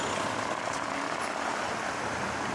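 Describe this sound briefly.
City street traffic at an intersection: a steady hum of passing cars.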